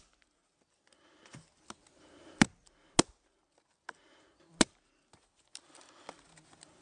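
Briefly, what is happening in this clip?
Small hatchet chopping into a thin stick on a rotten log: about fifteen sharp, separate chops at an uneven pace with short pauses between them.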